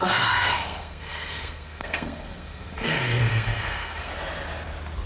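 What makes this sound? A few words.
breathing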